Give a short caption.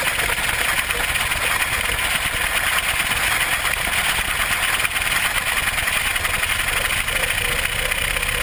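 Wind rushing over a GoPro camera falling from a small airplane and spinning through the air.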